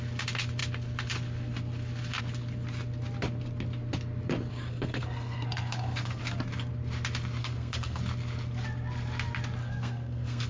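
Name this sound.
handling noise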